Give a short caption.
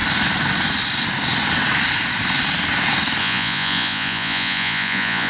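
Eurocopter EC135 P2 helicopter running on the ground with its main rotor turning: a steady turbine whine over rotor noise.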